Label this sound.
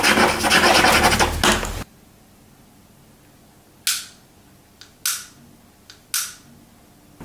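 pen scribbling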